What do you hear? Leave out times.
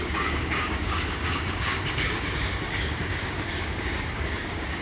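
Freight train of tank cars and boxcars rolling past close by: a steady rumble of steel wheels on rail, with regular clacks as the wheels cross the rail joints.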